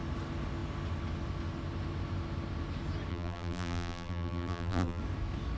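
Excavator diesel engine running steadily, heard from inside the operator's cab as a low drone, with a couple of brief sharper sounds in the second half.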